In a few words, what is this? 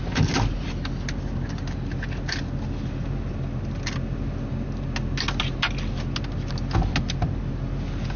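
cordless drill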